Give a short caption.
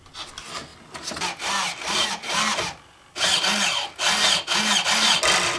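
Hands working a lipo battery into a balsa model airplane's fuselage: scraping, rubbing and small knocks in short spells.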